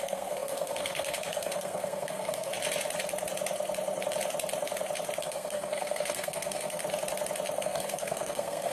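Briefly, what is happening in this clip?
Wilesco vertical-boiler model steam engine running steadily under steam, its cylinder and flywheel making a fast, even clatter over a steady hum.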